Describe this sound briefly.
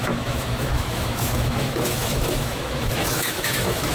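Steel tongs and a wire skimmer clicking and clinking against the steel fryer and trays.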